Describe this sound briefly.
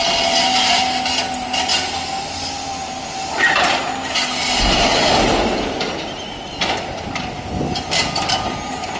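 Caterpillar 365C demolition excavator at work: its engine runs with a steady whine while its steel parts scrape and grind against concrete rubble in repeated strokes.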